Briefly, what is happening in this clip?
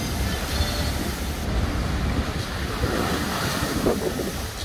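Storm surf crashing against a sea wall, with strong wind buffeting the microphone.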